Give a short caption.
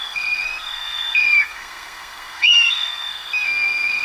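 Black kite calling.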